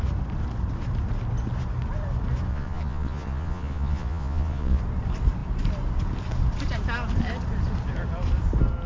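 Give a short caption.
Wind rumbling on the action camera's microphone while its holder runs, with faint footfalls of running on a paved path.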